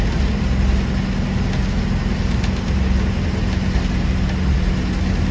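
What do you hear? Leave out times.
Bus engine running steadily, an even low drone that holds the same pitch throughout.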